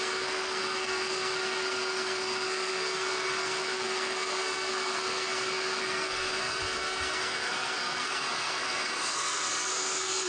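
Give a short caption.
Shop vacuum running steadily with a steady whine, driving the air-powered Dremel VRT1 rotary tool as its cutoff wheel is held to a steel bar.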